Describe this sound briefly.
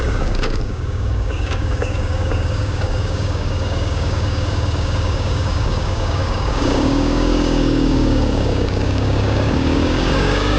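Engine of a moving vehicle under heavy wind rumble on the microphone.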